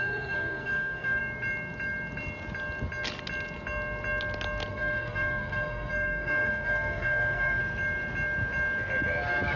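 Level-crossing warning bell ringing steadily for an approaching CN freight train. Near the end a lower horn chord and the low rumble of the nearing train come in.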